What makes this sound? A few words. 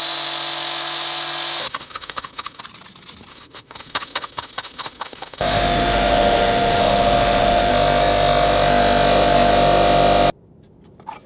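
power tool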